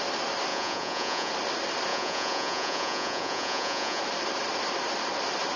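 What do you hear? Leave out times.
Steady rushing noise of a car driving at speed, tyre and wind noise, hissy and even, with no clear engine note standing out.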